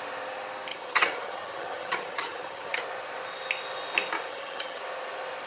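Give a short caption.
Kitchen knife cutting through soft steamed dhokla, its blade clicking and tapping against a glass plate in scattered sharp taps.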